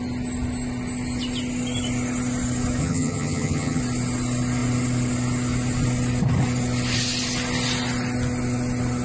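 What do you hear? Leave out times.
Rear-loader garbage truck's diesel engine idling with a steady hum.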